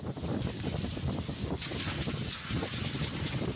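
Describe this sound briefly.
Wind rushing and buffeting over the microphone of a moving car, mixed with the car's road noise. It runs loud and unbroken.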